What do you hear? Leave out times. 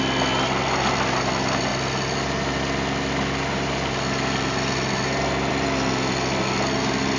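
Bobcat 323 mini excavator's diesel engine running steadily while the arm digs.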